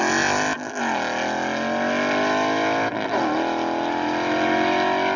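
Two drag-racing cars accelerating hard at full throttle away from the start line, side by side. The engine note climbs in pitch through each gear, with upshifts about a second in and about three seconds in.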